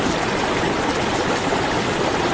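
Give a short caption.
Flowing river water running steadily, an even rushing noise with no breaks.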